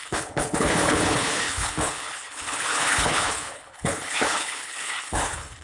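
Aerial fireworks display: shells bursting overhead in a series of sharp bangs at irregular intervals, with a dense crackle filling the gaps between them.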